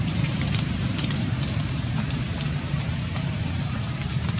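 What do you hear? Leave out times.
Steady outdoor background noise: a low rumble under a hiss, with faint scattered clicks.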